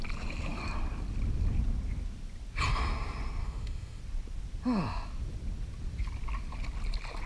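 Water sloshing against a kayak hull with wind rumbling on the microphone. There is a sharp splash a little over a third of the way in, and the angler breathes out with a short falling sigh just past halfway.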